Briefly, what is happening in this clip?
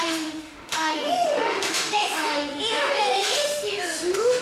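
Children's voices talking and calling out over one another, the pitch rising and falling, with sharp claps and clicks mixed in.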